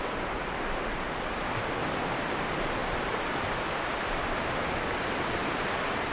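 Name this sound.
ocean waves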